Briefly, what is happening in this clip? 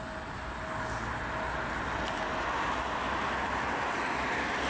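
Road traffic going by.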